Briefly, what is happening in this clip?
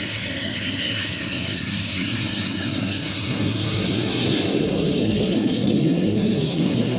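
Jet aircraft engines as a large jet comes in to land.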